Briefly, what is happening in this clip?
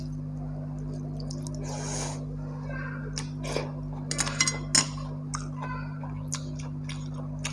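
Close-up eating sounds: wet clicks and smacks of chewing and of fingers working rice and mutton curry by hand.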